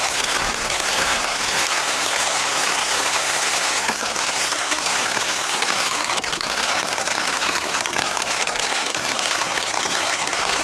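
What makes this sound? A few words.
rain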